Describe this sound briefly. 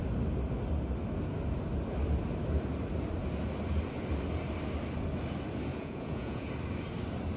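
A New York City Subway 3 train running, heard from inside a car: a steady rumble of wheels on rail.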